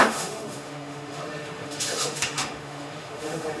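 Kitchen knife cutting a tomatillo in half, the blade knocking sharply once onto the foil-covered wooden board just after the start. A few faint clicks follow about two seconds later.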